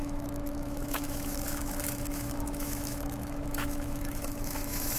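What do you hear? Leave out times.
Biting and chewing of yangnyeom chicken (Korean sauced fried chicken), picked up close on a clip-on microphone, in a run of short mouth clicks and bites. A steady low hum runs underneath.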